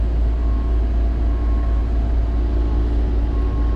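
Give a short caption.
Heavy diesel paving equipment and trucks running steadily.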